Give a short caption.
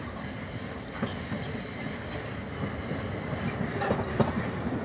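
South Western Railway electric multiple-unit train approaching and running along the platform.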